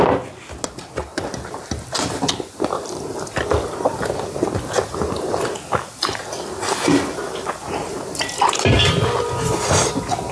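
Close-miked eating: wet chewing and small mouth clicks as two people eat food by hand, with the odd tap on a steel plate. Near the end there is a louder stretch of gulping from a glass of water.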